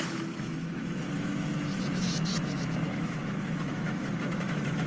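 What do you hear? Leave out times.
A boat's engine running with a steady low drone.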